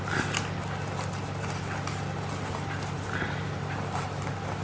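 Wired ribbon rustling as the loops of a bow are fluffed out by hand, in short bursts about half a second in and again around three and a half seconds, over a steady low hum.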